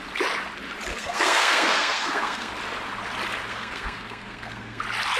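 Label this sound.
waves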